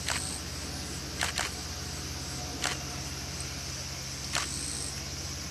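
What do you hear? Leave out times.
Small rice combine harvester's engine running steadily at a distance as it cuts the paddy, under a steady high drone of insects.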